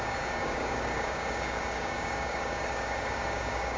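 Room tone: a steady low hiss with a faint hum underneath and nothing else happening.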